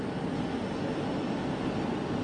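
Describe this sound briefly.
Steady cabin noise inside a Boeing 737-700 in flight: an even rush of airflow and the drone of its CFM56-7B turbofan engines, with faint high whining tones above it.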